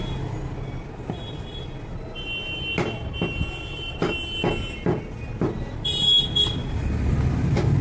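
Meat cleaver chopping bone-in mutton chest pieces on a wooden log chopping block: about ten sharp chops, several in quick succession in the middle. A high-pitched tonal sound, like a horn or alarm, sounds in the background over the middle and is loudest about six seconds in.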